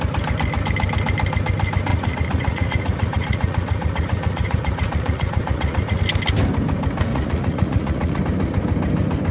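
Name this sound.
tractor engine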